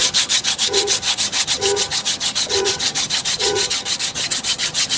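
Hand sanding with 120-grit sandpaper on the side of a small-block Chevy full roller rocker arm held in a vise, in quick back-and-forth strokes about eight a second. This is the finer pass that smooths out the deep scratches left by 80 grit. A short beep repeats about once a second through the first four seconds.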